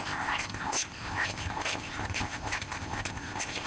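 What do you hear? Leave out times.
A metal spoon scraping and clinking against a metal cooking pot as a rehydrated stew is stirred and scooped.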